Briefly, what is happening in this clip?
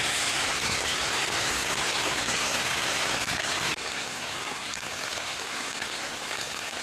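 Light rain pattering on wet fallen leaves, with scattered sharper drips.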